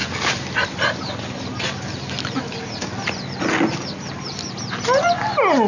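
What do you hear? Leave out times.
Dogs and chickens in a farmyard.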